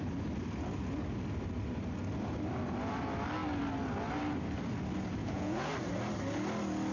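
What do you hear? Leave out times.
Dirt late model race car's V8 engine running hard as it laps a dirt oval. Its pitch rises and falls as the driver lifts for the turns and accelerates again.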